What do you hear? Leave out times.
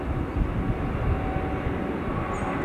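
Freight train hauled by a DB Cargo Class 66 diesel locomotive passing at a distance: a steady rumble of its covered wagons rolling along the track, with a faint whine that comes and goes.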